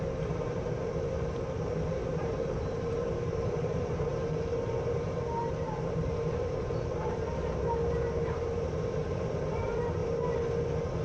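Metal lathe running steadily while a drill bit in the tailstock chuck bores an 8 mm hole into the end of a metal bar: a constant motor hum with a steady mid-pitched whine.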